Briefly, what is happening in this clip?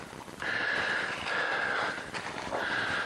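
A person's heavy breathing close to the microphone.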